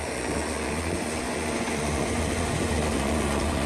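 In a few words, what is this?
bulldozer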